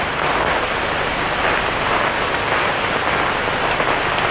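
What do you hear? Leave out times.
Steady hiss of an old film soundtrack.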